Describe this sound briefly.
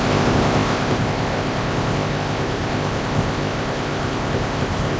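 Steady rain, an even hiss that swells a little a few times.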